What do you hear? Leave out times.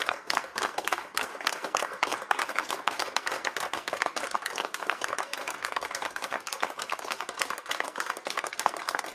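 Audience applauding, many hands clapping together steadily.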